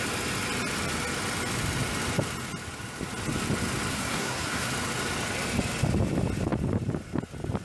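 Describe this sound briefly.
A 1996 Ford F350's 5.8-litre V8 gas engine running at idle, a steady sound.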